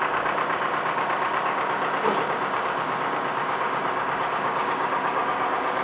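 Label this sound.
motor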